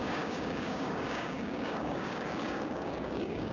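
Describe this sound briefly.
F-35A Lightning II's single Pratt & Whitney F135 afterburning turbofan running at high power in a display pass.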